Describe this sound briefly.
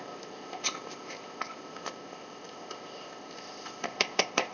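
Silicone spatula scraping and tapping inside a tin can of condensed soup, scattered light clicks and knocks.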